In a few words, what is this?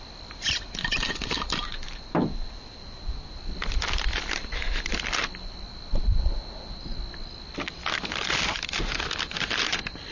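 plastic packaging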